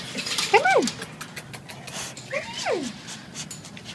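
A dog whining twice, each whine sliding steeply down in pitch, with small clicks and rattles between.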